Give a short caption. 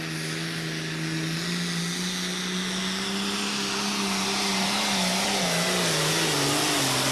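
Modified International Harvester diesel pulling tractor at full throttle, dragging the weight sled under heavy load. The engine note climbs slowly and is loudest as the tractor passes.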